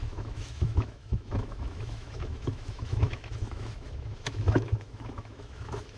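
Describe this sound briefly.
Wind buffeting the microphone during a bicycle ride: a low rumble that swells and dips unevenly, with a few scattered clicks and rattles.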